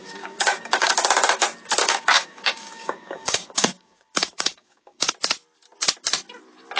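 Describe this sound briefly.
Sharp wooden knocks and taps as pieces of a wooden frame are handled and fitted.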